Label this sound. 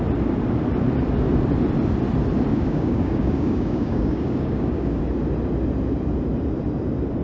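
surf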